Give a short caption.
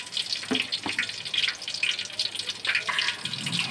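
Whole cumin seeds sizzling and crackling in hot oil, a dense run of small pops over a steady hiss: the seeds being tempered for the base of the curry.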